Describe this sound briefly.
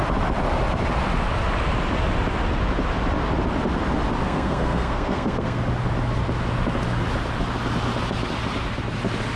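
Wind buffeting the microphone of a camera carried on a moving bicycle, mixed with rolling road noise.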